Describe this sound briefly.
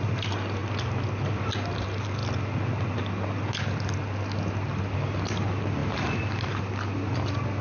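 Close-miked eating of rice and curry: chewing and wet mouth smacks.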